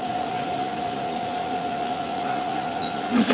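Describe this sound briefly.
Electric sewing machine running steadily with an even hum while fabric strips are stitched onto a rug.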